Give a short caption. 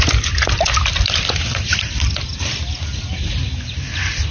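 A freshly caught fish thrashing in a small bucket of water.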